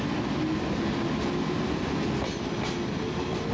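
Train running, heard from inside the passenger car: a steady low rumble with a faint hum and a few wheel clicks over rail joints about two and a half seconds in.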